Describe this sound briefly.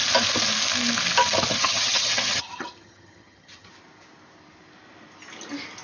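Food sizzling in a frying pan while a utensil stirs it, clicking and scraping against the pan.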